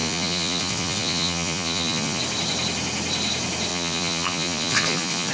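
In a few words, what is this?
animal chirping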